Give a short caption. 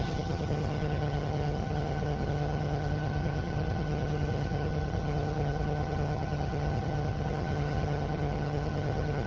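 EMD G26C diesel-electric locomotive's engine running steadily while the train stands.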